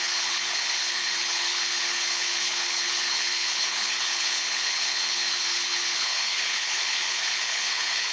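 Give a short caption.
Work Sharp Ken Onion Edition electric belt sharpener running steadily, its abrasive belt grinding a chisel's steel: an even grinding hiss with a constant high whine.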